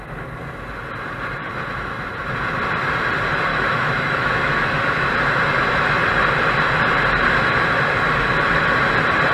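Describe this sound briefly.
Wind rush and engine noise of a Honda motorcycle on the road.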